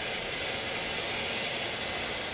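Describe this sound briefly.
Narrow-gauge steam tank locomotive, WDLR Hunslet 4-6-0T No. 303, hissing loudly as steam blows from its open cylinder drain cocks.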